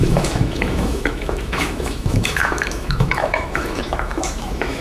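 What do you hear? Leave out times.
Table eating sounds: irregular light clicks and clinks of utensils against dishes, with some chewing.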